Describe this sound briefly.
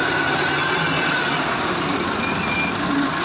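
Wheel loader's diesel engine running steadily as the machine drives with its bucket raised.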